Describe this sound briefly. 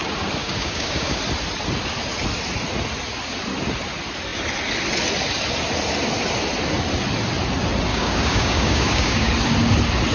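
Wind buffeting the microphone.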